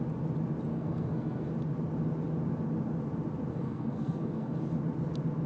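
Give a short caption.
Steady low rumble of a car driving along at an even speed.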